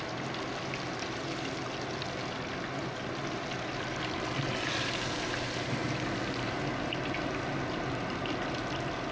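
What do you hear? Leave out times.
Pieces of mackerel deep-frying in hot oil in a stainless steel pot: a steady sizzle with scattered small crackles and pops.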